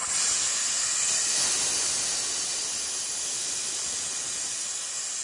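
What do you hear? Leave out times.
Compressed gas hissing out through the opened high-side valve of an AC manifold gauge set, bleeding off the discharge pressure that the compressor built up and held.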